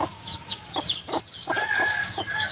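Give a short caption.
Chicks peeping rapidly and continuously while hens cluck now and then, amid frequent rustles and scrapes as the birds scratch and peck through dry leaf litter.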